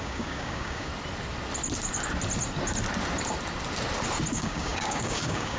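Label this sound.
cat toy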